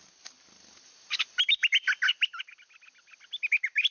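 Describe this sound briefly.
A caged songbird of the kind Thai keepers call nok dok taeng singing.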